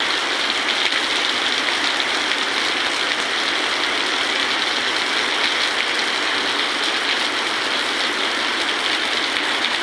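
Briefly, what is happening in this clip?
Heavy rain falling steadily, a dense even hiss.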